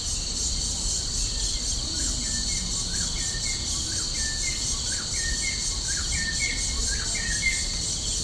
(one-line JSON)
{"title": "Maweni Farm, Soni, nr Lushoto, Tanzania - behind the house - inhabited landscape 2", "date": "2011-12-08 18:00:00", "latitude": "-4.86", "longitude": "38.38", "altitude": "1284", "timezone": "Africa/Dar_es_Salaam"}